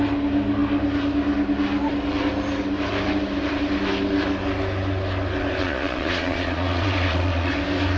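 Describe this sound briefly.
Twin-turboprop commuter airliner landing: a steady propeller drone over a low engine rumble.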